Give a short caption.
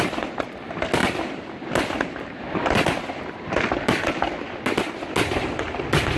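Fireworks display.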